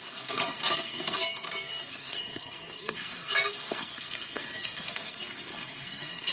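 Metal Trangia camping cookware clinking and clanking as the lid, pot gripper and a pot of hot water are handled on the spirit stove. The clinks are separate and sharp, a handful over a few seconds, some with a short metallic ring.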